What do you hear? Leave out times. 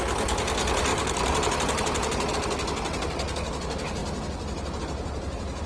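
John Deere 4010 tractor engine starting: a low steady hum with a few clicks.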